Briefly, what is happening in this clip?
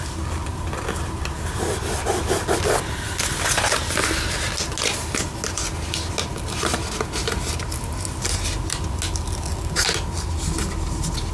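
Paper sticker sheet being handled and alphabet letter stickers being peeled off their backing: scattered small clicks, crinkles and rustles of paper, heard over a faint steady hum. The letters stick stubbornly and are hard to lift without tearing.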